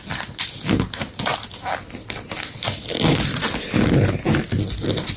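Gold foil origami paper crinkling and crackling faintly as it is unfolded and inside-reverse-folded by hand, with scattered crisp crackles that grow busier in the second half.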